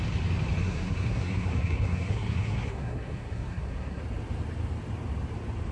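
Vehicle driving: a steady low road-and-engine rumble with a hiss over it. The upper part of the hiss drops away abruptly about two and a half seconds in.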